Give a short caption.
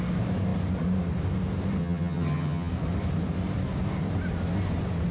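Several saloon stock car engines running together as the cars lap in a line, with now and then a brief rev that rises and falls.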